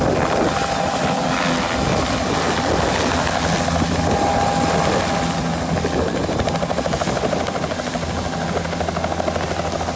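Helicopter lifting off and climbing away: loud rotor chop and engine at take-off power, growing fainter over the last few seconds as it departs.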